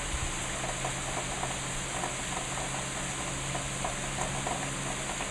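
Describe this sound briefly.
Steady hiss of heavy hurricane rain falling, with a low steady hum underneath.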